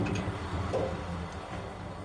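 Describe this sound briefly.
Metal lathe spinning down after being switched off.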